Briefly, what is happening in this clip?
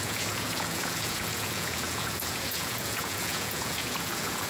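Heavy rain falling steadily on clay-tile rooftops, with a dense scatter of sharp ticks from individual drops.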